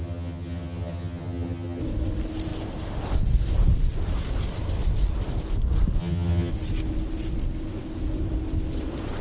Recording of a very dry and windswept bush on the top of a sand dune in Liwa, Abu Dhabi, United Arab Emirates. I'm not sure if this is the precise location but it was close by.
2 September 2015, 20:08